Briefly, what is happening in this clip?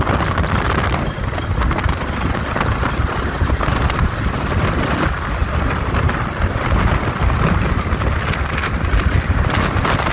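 Steady wind rush and road noise from a moving motorcycle, with the engine running underneath.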